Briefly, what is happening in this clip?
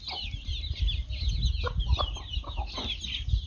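A flock of chickens foraging: many chicks peeping in rapid high chirps throughout, with hens clucking among them.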